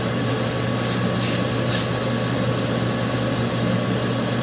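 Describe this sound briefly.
A steady low mechanical hum, unchanging throughout.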